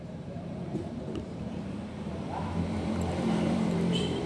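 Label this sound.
vehicle engine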